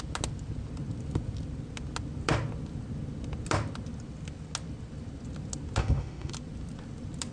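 Wood fire crackling: irregular sharp pops and snaps over a low steady rumble, the two loudest pops about two and a half and three and a half seconds in.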